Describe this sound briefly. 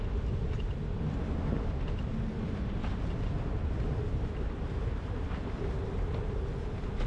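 Wind buffeting the microphone of a bicycle-mounted camera over a steady rumble of tyres on the road, with a few sharp knocks from bumps.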